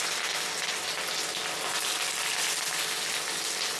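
Chopped onions sizzling and crackling in hot mustard oil in a kadai, a steady frying hiss that slowly eases.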